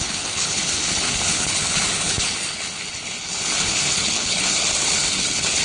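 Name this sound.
welding arc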